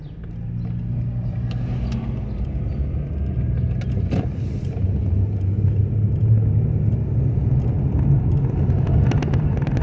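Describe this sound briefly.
Car engine and road noise heard from inside the cabin.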